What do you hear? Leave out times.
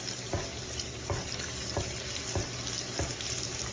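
A flour-coated egg frying in a skillet of hot grease, a steady sizzle.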